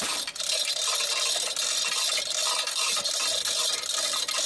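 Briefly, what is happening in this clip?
Manual chain hoist (chain block) being hauled to lift a heavy boulder: a steady, rapid clinking and rattling of chain links running through the hoist.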